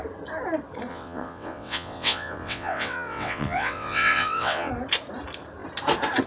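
A young puppy whimpering while being bottle-fed, short whines that slide up and down, the loudest and highest-pitched about three and a half seconds in. Faint sharp clicks of suckling at the teat run between the cries.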